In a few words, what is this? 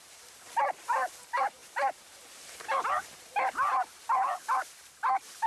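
beagle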